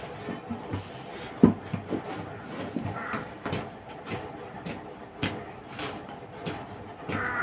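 A crow cawing, a short call about three and a half seconds in and two more near the end, over soft squelches and clicks of dough being kneaded by hand in a steel bowl, with one sharp knock about one and a half seconds in.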